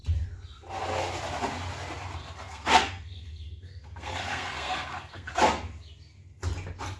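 Steel plastering trowel scraping across a plastered wall in two long strokes, each followed by a sharp knock, then a few lighter taps near the end.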